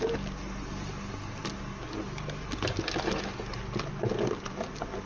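Thin protective plastic film being peeled off an RC truck's plastic body shell: a soft, crackling peel with many small scattered clicks.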